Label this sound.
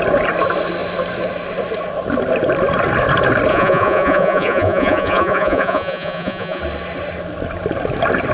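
scuba regulator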